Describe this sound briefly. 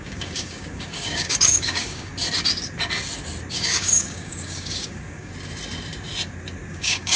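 Scotch-Brite pad scrubbing around the top edge of a Detroit Diesel 6-71 cylinder bore to loosen the carbon buildup: a faint, irregular scratchy rubbing.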